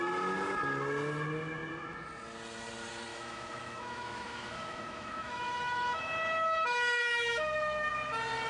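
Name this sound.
police siren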